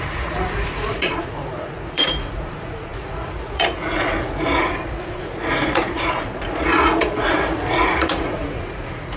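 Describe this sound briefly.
Steel spoon stirring tea at the boil in a nonstick pan, scraping and clinking against the pan. Sharp clinks come now and then.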